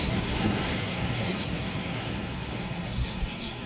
Chemin des Ronferons, Merville-Franceville-Plage, France - Frogs
Frogs during the Covid-19 pandemic, Zoom H3VR, Binaural
France métropolitaine, France, 23 April 2020